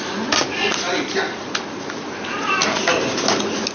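Close handling noises: a run of sharp clicks and taps as a nail polish bottle and a stamping plate are picked up and handled. The loudest click comes right at the start.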